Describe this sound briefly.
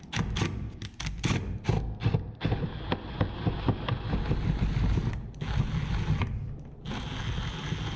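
Milwaukee Fuel cordless impact driver hammering, backing out the screws that hold a plastic electrical box to the wall: a few short bursts.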